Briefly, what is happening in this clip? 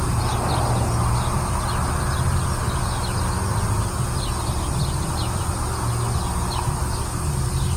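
Outdoor background noise: a steady low rumble with faint, scattered chirps and a thin, steady high whine.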